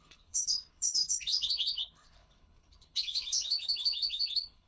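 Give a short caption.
Caged European goldfinch singing from under a cage cover.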